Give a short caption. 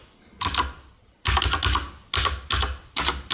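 Typing on a Cooler Master mechanical keyboard.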